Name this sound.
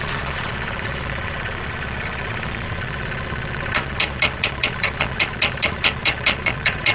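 metalwork tools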